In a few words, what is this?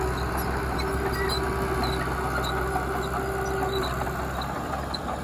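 bulldozer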